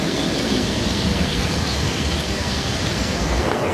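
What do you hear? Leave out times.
Outdoor nature ambience: a steady background hiss with faint, scattered bird chirps.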